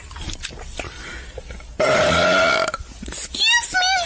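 A woman's loud, long burp about two seconds in, lasting about a second. It is followed near the end by a short run of quick, high, wavering squawks.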